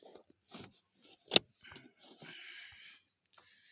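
Rubber car floor mat being handled and laid into the footwell: soft rustles and bumps, one sharp click about one and a half seconds in, then two stretches of scraping as the mat is pushed into place.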